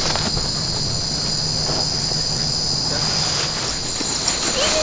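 A chorus of crickets chirping, a high, steady trill that runs on without a break over low background noise.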